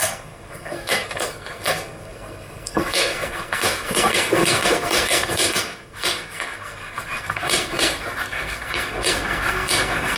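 Milk being frothed in a glass French press by pumping its mesh plunger up and down: short swishing, clicking strokes, a few spaced out at first, a fast run in the middle, then slower strokes again.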